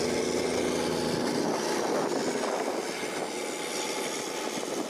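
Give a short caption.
Challenger MT765B crawler tractor's CAT C9 ACERT turbocharged six-cylinder diesel running steadily under load as it pulls a four-furrow plough.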